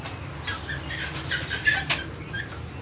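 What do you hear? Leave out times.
A flock of chickens clucking softly and steadily in short repeated calls while feeding, with scattered sharp taps of beaks pecking at the feed bowls. A steady low hum runs underneath.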